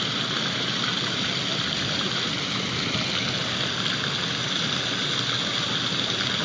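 Pond fountain jet spraying and splashing steadily into the water, an even hiss of falling water.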